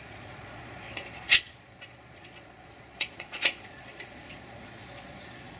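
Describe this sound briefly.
Small metal clicks and clinks of brackets, bolts and nuts being fitted by hand to a solar panel's aluminium frame.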